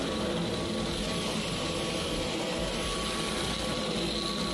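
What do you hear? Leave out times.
Dyson V11 Extra cordless stick vacuum running on its highest power mode while cleaning carpet: a steady high motor whine over rushing air.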